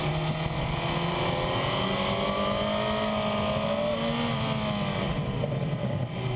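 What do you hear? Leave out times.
Onboard sound of a racing superbike's engine, heard close from the bike itself. Its pitch falls as it slows for corners and climbs steadily as it accelerates, with sudden jumps in pitch at gear changes, over a constant rush of wind.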